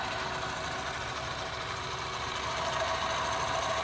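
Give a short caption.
Steady machinery hum with a faint, even whine over it.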